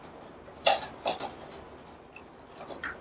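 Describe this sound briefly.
A few faint, short clicks and light rustles as twiggy winterberry branches are handled and set into an arrangement, otherwise near silence.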